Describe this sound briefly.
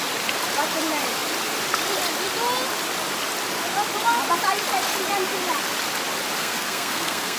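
Shallow river running over rocks, a steady rushing, with faint distant voices now and then.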